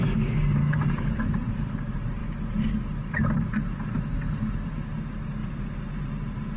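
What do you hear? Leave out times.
Off-road SUV crawling up a rutted mud track on a tow strap behind another 4x4: a low steady engine hum.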